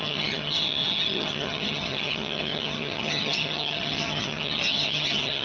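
A dense chorus of many small caged birds chirping and twittering at once, a continuous high chatter that swells about half a second in and again near the end.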